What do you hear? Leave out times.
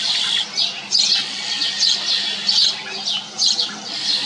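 Small birds chirping continuously, a dense run of quick high-pitched chirps and twitters.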